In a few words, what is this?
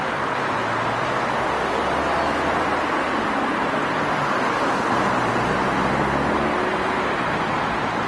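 electric train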